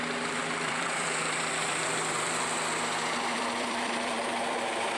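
A loud, steady engine drone with a constant hum.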